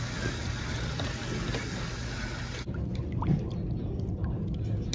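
Water running from a tap into a pedicure foot basin, cutting off abruptly about three seconds in. Afterwards it is quieter, with a few light clicks and one sharp click near the end.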